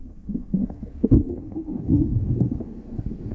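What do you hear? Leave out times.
Muffled underwater sound picked up by a submerged camera: a steady low rumbling and sloshing of water stirred by a person wading and moving a spear.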